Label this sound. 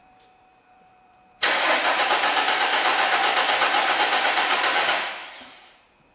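engine cranking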